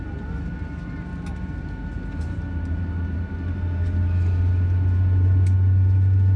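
Boeing 737's CFM56-7B turbofan engines heard from the cabin over the wing, running with a deep hum and a steady high whine, growing louder from about two and a half seconds in as they spool up.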